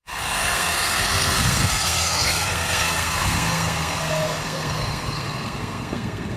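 Angle grinder cutting a hollow ceramic brick: a loud, steady, harsh grinding hiss that starts abruptly a moment in.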